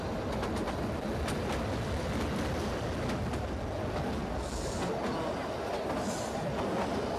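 Kalka–Shimla narrow-gauge toy train running, heard from on board: a steady loud rumble of the coach with irregular clattering clicks of the wheels over the rail joints. Two brief higher hisses come in the second half.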